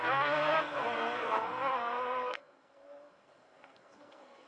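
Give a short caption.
Off-road rally car's engine revving hard, its pitch climbing and dropping through gear changes as it drives past.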